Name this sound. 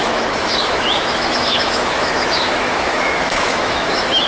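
birds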